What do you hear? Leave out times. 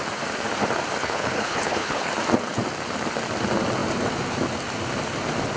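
Heavy rain falling onto flooded streets, a steady hiss.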